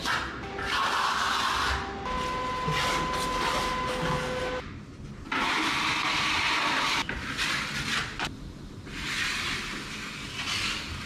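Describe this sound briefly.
Trowel scraping and spreading a cement-based mix across a wall in repeated irregular strokes, each a rasping scrape.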